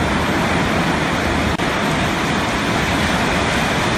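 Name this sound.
rain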